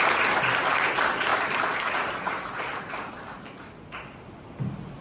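Audience applauding, the clapping dying away over about four seconds.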